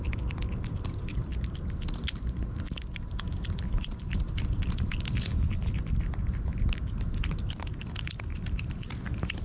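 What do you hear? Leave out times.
A kitten licking and chewing Churu lickable treat paste from a tube held to its mouth: a quick, irregular run of wet smacking and clicking lapping sounds close to the microphone, over a low steady rumble.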